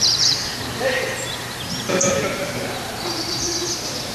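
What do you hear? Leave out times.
Wild birds singing.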